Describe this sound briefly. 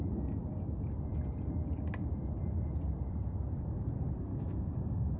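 A cat eating from a metal bowl, with a few faint clicks scattered through it, over a steady low rumble.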